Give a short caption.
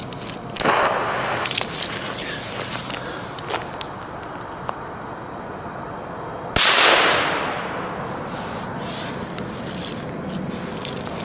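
A Keller Pyro Cracker firecracker.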